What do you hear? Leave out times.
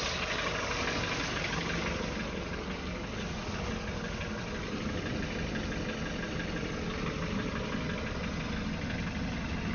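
Mercruiser 3.0L inline four-cylinder marine engine idling with a ticking noise, whose cause the owner does not know.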